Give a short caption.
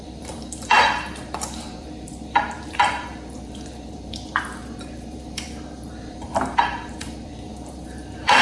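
Hand-mixing chicken drumsticks in a thick yogurt marinade in a glass bowl: irregular short wet squelches and light taps as the pieces are turned and coated, over a faint steady hum.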